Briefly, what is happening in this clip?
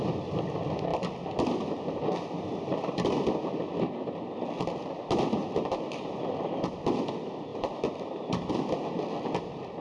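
Many fireworks going off at once: a continuous din of crackling and bangs.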